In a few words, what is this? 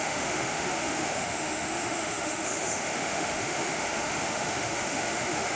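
stream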